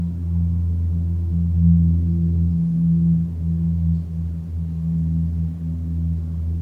wülfrath, hammerstein, im zeittunnel
frühjahr 07 morgens - windresonanzen und schritte im "zeittunel" - hier ohne exponate
Spring 2007 in the early morning. Resonances affected by the wind and silent steps in the empty "zeittunnel" exhibition tunnel.
project: :resonanzen - neandereland soundmap nrw - sound in public spaces - in & outdoor nearfield recordings
24 June 2008, 22:49